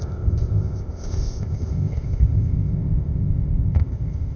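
Car cabin rumble while driving: the engine and tyres make a steady low drone, heard from inside the car.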